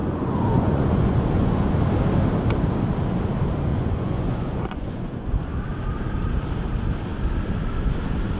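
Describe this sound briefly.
Wind rushing over the camera microphone during a tandem paraglider flight, a loud, steady rush.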